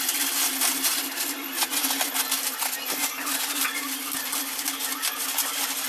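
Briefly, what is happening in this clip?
Clear plastic wrapping crinkling and crackling in quick irregular clicks as hands pull and turn it around a leather bag, over a steady low hum.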